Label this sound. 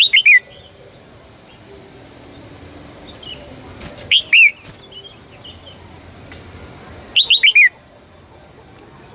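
bulbul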